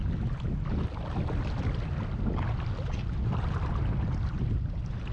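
Low rumble and water sloshing as a Ford pickup truck drives through shallow lake water, with wind buffeting the microphone.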